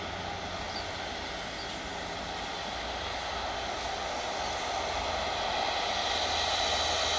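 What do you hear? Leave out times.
Airbus A330-300's Rolls-Royce Trent 700 turbofans running as the airliner taxis on the runway.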